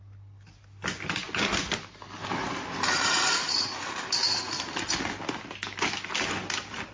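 Dry dog kibble poured from a bag into a stainless steel bowl, the pellets rattling against the metal. It starts about a second in and stops near the end.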